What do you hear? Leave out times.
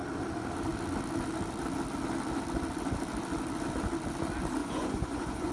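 Remington 35,000–60,000 BTU high-pressure propane forced-air heater running steadily.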